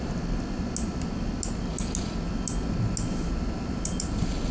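Computer mouse and keyboard clicks: a dozen or so short, sharp clicks at uneven intervals, as the text is selected, copied and typed into a search box.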